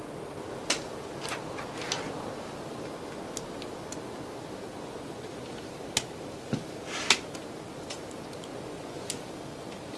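Small, faint clicks and taps at irregular intervals as tweezers and fingers handle a smartphone main board being fitted into its frame, over a steady low hiss.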